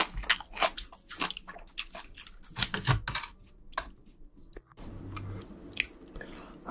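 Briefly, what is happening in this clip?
Close-miked eating of spicy scallops: wet chewing and mouth smacks in irregular clicks.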